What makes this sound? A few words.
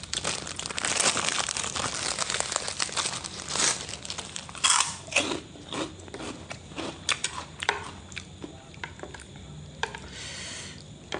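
plastic bag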